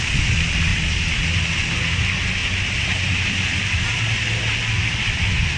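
Wind rumbling on the phone's microphone over a steady hiss of splashing water.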